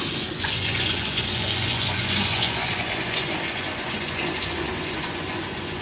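Kitchen faucet running into a plastic pitcher in a stainless-steel sink, a steady stream of water filling the pitcher, gradually getting quieter.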